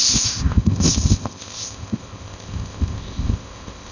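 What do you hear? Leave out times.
Timber rattlesnake rattling its tail.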